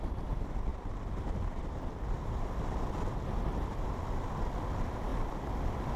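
Steady wind and road noise from riding a BMW motorcycle, rushing over the microphone.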